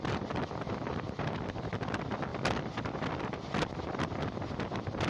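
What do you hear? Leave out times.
Passenger train running at speed, heard from on board: a steady, loud rumble of the moving train with wind buffeting the microphone and frequent sharp clicks throughout.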